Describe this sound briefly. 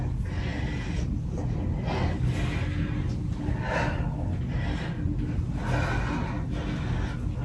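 A woman breathing hard through dumbbell presses.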